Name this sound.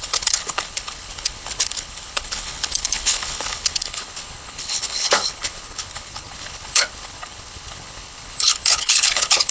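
handling noise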